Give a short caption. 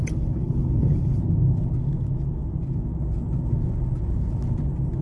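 Steady low rumble of a moving car's engine and tyres, heard from inside the cabin while driving.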